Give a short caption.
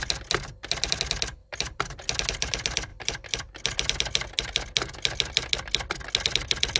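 Rapid typing.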